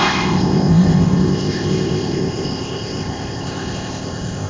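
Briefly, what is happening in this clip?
Steady motor-vehicle engine and traffic noise.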